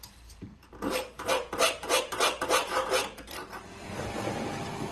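Rat-tail file rasping back and forth on metal, in quick even strokes of about three a second, for roughly two and a half seconds. A steady hum follows.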